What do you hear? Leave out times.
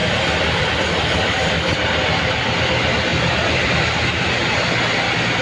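Sawmill band saw running steadily while its blade rips a board from a squared mahogany cant, a continuous loud machine din.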